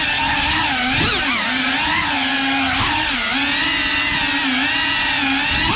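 FPV drone's brushless motors whining in flight, the pitch dipping and rising in quick swings as the throttle is worked, with steadier stretches in between.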